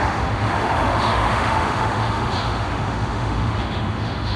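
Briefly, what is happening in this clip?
Outdoor street ambience.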